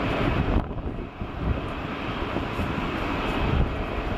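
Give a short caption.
Boeing 747-8F freighter's GEnx turbofan engines running as the jet taxis past.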